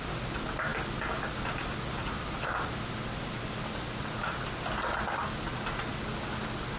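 Computer keyboard keys and mouse buttons clicking as numbers are entered into fields: a handful of sharp, separate clicks with a quick cluster about five seconds in, over a faint steady hum.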